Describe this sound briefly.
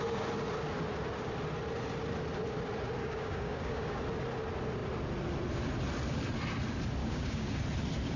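Locomotive-hauled passenger train rolling past close by, a loud steady rumble of wheels on rail.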